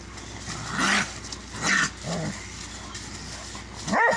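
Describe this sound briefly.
Blue Lacy dog barking in short, sharp barks, about fourteen of them in uneven bursts and often in quick pairs, as it holds a cornered wild animal at bay.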